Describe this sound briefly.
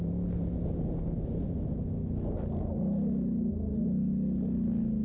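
Polaris Sportsman XP 1000 ATV's parallel-twin engine running hard under way, heard from on board the machine. The engine note holds steady for long stretches.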